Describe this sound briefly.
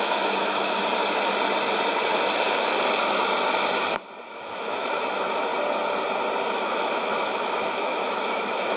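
Sony ICF-2001D shortwave receiver on 11660 kHz giving steady static hiss with no programme audio.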